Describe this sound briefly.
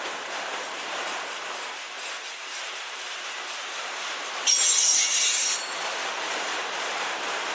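Autorack cars of a freight train rolling past: a steady rolling noise of steel wheels on the rails.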